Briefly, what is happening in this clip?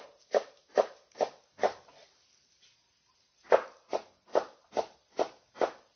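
A heavy cleaver chopping fish into steaks on a wooden chopping block.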